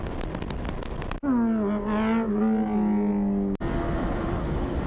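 Motorcycle engine sounds in quick cuts: rough engine noise, then, about one and a half seconds in, an engine revving up to a steady strong exhaust note for about two seconds, then an abrupt cut back to rough engine noise.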